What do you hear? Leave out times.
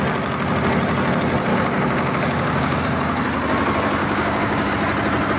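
A Great 42-head, 4-colour multi-head embroidery machine running steadily, its needle heads stitching in a fast, even rhythm.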